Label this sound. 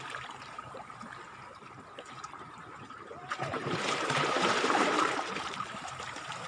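sea water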